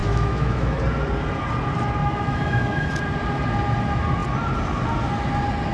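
Steady noise of heavy, slow-moving road traffic, a constant low rumble of car engines and tyres. Several long, drawn-out high tones sound over it and come and go.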